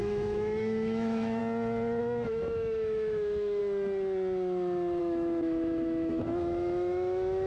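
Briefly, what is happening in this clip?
Yamaha YZF-R6 inline-four through a LeoVince full-system exhaust, running high in the revs with the pitch rising and falling.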